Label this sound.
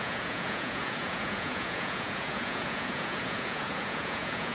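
rushing water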